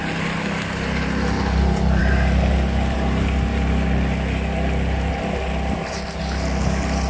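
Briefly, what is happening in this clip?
A small fishing boat's motor runs steadily under throttle with a low, even drone, and water rushes along the hull as the boat moves through a strong river current.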